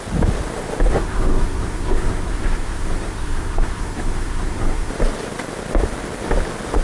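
Footsteps walking down a pebbled concrete walkway, about one to two steps a second, each with a dull thud picked up through the handheld camera.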